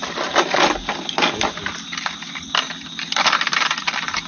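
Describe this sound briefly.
Light metallic clicks and clinks from fishing gear being handled, with a few short rustling bursts, over a faint steady hum.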